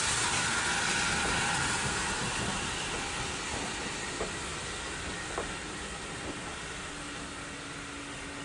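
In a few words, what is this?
steam train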